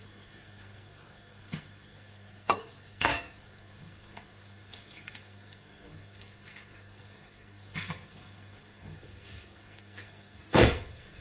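Kitchen handling sounds: an egg cracked against a ceramic plate and emptied onto it, with scattered light clicks of shell and utensils and a sharper knock near the end. A faint steady hum runs underneath.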